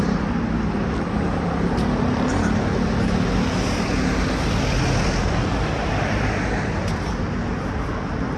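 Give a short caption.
Street traffic.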